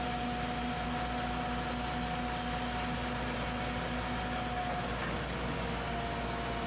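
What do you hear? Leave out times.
A steady mechanical hum with several held tones over a low rumble.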